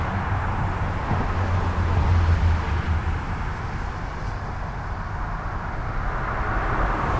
A dense trafic on the local highway, called N25.